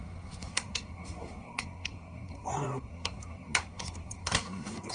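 Scattered light clicks and taps as hands handle a CRT TV chassis board and its parts, over a steady low hum.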